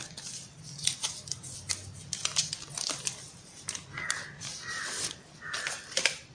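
Plastic wrapping crinkling and rustling as it is peeled off a smartphone, with many small clicks and taps from handling the phone.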